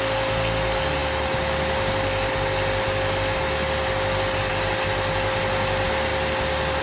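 Motor-driven rotary polishing pad spinning with a steady whine while a steel tool handle is pressed against it, giving a continuous rushing hiss of buffing.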